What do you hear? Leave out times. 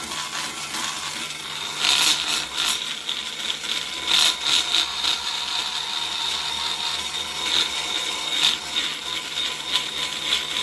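DeWalt die grinder spinning a flame-shaped carbide burr against the cast-iron port of a Vortec cylinder head, porting the short side radius.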